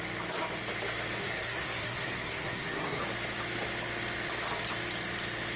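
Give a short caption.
John Deere 110 tractor-loader-backhoe engine running steadily under hydraulic load as the backhoe bucket works among logs, with scattered wood crunching, cracking and scraping.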